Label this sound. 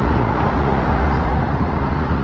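airplane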